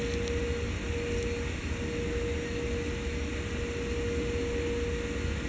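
A 52-inch Hunter Pavillion ceiling fan running steadily: a steady motor hum over a low whoosh of moving air.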